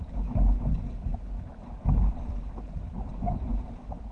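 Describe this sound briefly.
Raft paddles dipping and pulling through river water.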